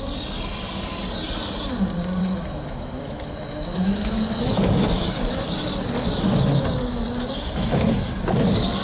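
Axial SCX10 III Gladiator RC crawler's electric motor and gears whining, the pitch wavering up and down, with four louder knocks in the second half.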